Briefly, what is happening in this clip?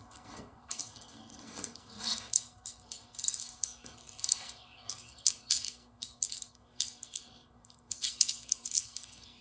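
Chainsaw saw chain clinking and rattling in the hands as it is looped onto a Homelite bar and worked around the drive sprocket.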